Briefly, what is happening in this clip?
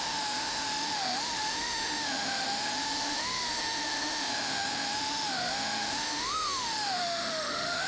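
FPV quadcopter's brushless motors and propellers whining loudly into the onboard camera's microphone.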